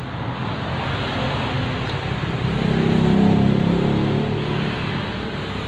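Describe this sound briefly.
Metal lathe running steadily while turning a PTFE (Teflon) bolt.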